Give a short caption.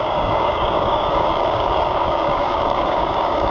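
Steady rush of wind on the microphone mixed with the rumble of a drift trike's wheels rolling on asphalt at downhill speed.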